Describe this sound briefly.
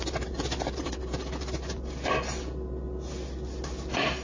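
Chef's knife slicing green hot peppers and red chili peppers on a wooden cutting board: irregular taps of the blade on the board, some much louder than others, over a faint steady hum.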